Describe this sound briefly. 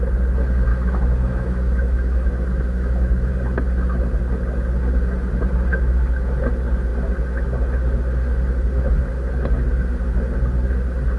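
Motorboat running steadily under way on its Mercury Verado outboard.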